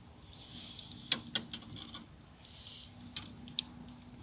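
Wood fire in a metal fire pit crackling quietly, with a handful of sharp pops at irregular moments.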